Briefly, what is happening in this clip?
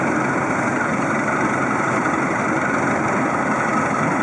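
Diesel engine of a motor cargo barge under way on the river, a steady drone with no change in pitch.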